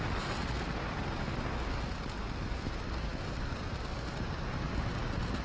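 The SLS core stage's four RS-25 hydrogen-oxygen rocket engines firing in a static hot-fire test: a steady, unbroken low rumble with a hiss over it.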